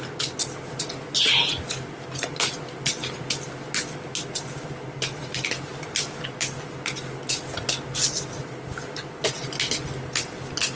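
A deck of oracle cards being shuffled by hand: quick, irregular snaps and clicks of card on card, several a second.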